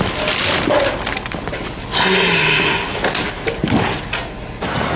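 Several knocks and clatters, with a short rush of noise about two seconds in.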